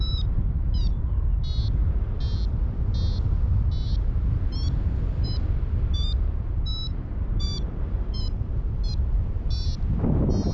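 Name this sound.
variometer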